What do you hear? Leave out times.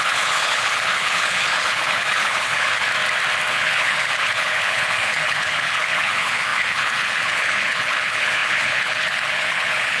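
HO-scale model train running on the layout track, a steady rolling noise of wheels on rail.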